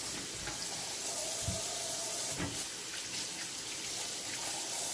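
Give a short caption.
Water running steadily from a kitchen tap.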